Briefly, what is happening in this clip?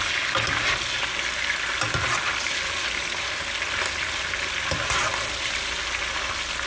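Sliced onions and vegetables sizzling steadily in oil in a frying pan.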